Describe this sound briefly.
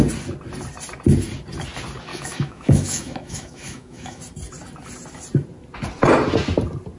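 A wooden rolling pin rolling out pie dough on a floured wooden board: soft rubbing and scraping, broken by about five dull wooden knocks as the pin is worked and set down.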